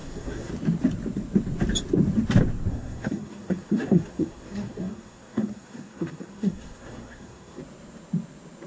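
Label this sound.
boat hull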